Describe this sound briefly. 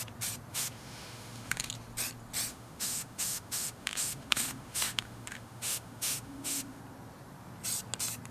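Aerosol spray can of flat black paint.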